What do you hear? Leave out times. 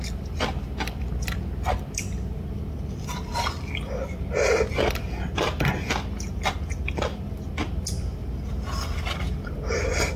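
Chewing and crunching frozen slush ice squeezed from a tube ice pop.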